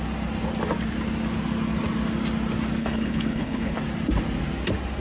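Car engine idling with a steady hum, heard inside the cabin, while a car door is opened and someone climbs out. There are a couple of sharp knocks near the end.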